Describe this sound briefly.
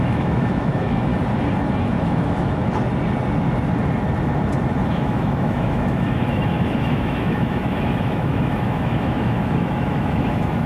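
Shinkansen bullet train running at speed, heard from inside the passenger car: a loud, steady low rumble.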